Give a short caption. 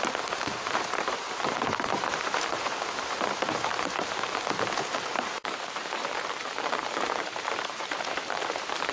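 Rain falling.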